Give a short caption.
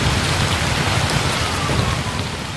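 Heavy rain pouring down, a dense even hiss of drops, fading out steadily.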